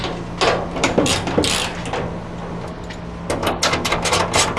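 Hand ratchet with a 9/16 socket clicking in short runs as lock nuts are tightened onto bolts. A few clicks come in the first two seconds, then a faster run near the end.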